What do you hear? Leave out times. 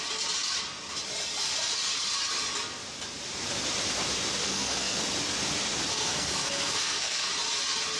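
Canning production line machinery running.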